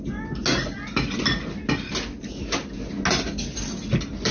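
Metal spoons and forks clinking and scraping against plates while eating, in irregular sharp clinks; the loudest comes about half a second in.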